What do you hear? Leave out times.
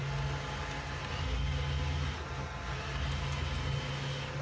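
iRobot Roomba 620 robot vacuum running: a steady hum from its vacuum and brush motors as it sweeps up rolled oats, with a few light ticks.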